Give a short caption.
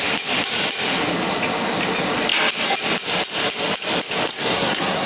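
Hand hammer striking hot steel plate over a stake in quick, steady blows, forging the flared hourglass cuff of a gauntlet.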